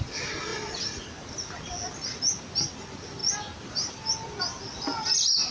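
Small birds chirping in the background: short high chirps repeated every half second or so, with a louder flurry of chirping about five seconds in.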